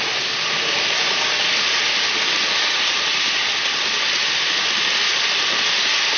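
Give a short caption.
N scale model container train rolling along the track: a steady hiss of small wheels on rail.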